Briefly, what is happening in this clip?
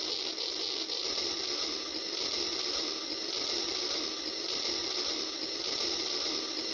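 Rail King toy train's battery-powered locomotive running, its motor gearbox and wheels making a steady, rapid mechanical clicking whir.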